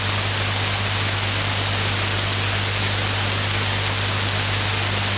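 Heavily amplified speaker noise from a vintage cassette deck's right channel at full output on play-pause: a steady hiss and low hum with a faint, rapid, oscillating clicking. The noise comes from the 2SC2240 transistor fitted in place of the original noisy 2SC458, which is not a good match for it.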